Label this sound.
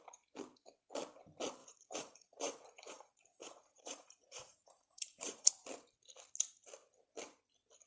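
chewing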